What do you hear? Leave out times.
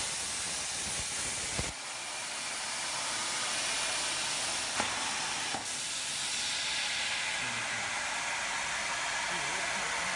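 Twin-torch CNC plasma cutter piercing and cutting holes in steel rectangular tube.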